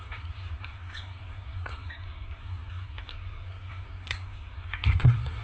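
A person chewing food close to the microphone: scattered small wet clicks. Near the end comes a loud thump and rustle as the phone recording it is moved.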